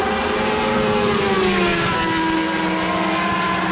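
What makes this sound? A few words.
race car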